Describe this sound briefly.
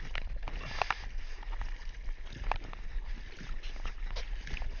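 Seawater rushing and splashing around a surfboard, heard close up through a mouth-mounted GoPro.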